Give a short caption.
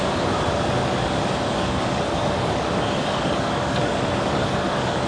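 Steady hum and hiss of the electrofishing boat's running engine on the water.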